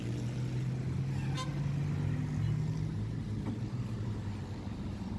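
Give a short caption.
Diesel engine of a city bus pulling away from a stop and accelerating.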